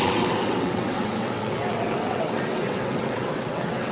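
Tractor diesel engines running hard under full load in a tug-of-war, a steady engine drone.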